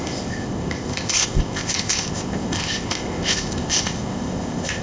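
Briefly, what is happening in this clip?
Handling noise from a switch-mode power supply circuit board being turned over in the fingers above paper.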